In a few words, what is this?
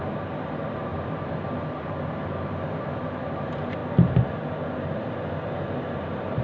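garlic cloves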